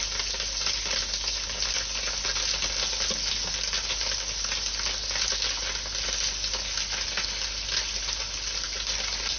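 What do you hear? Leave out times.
Cubes of tofu frying in oil in a non-stick pan: a steady sizzle with many light crackles, as the pieces are stirred and turned with a spatula.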